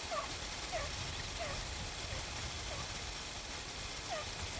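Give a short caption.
A pack of hare hounds giving tongue on the trail, faint, in quick overlapping yelps.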